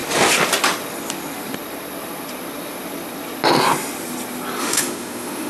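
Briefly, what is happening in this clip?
Handling of a plastic flip-top paint pot.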